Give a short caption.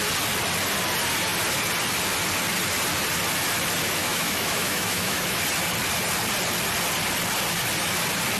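Loud, steady hiss of noise, like static, spread evenly from low to high pitches with no change.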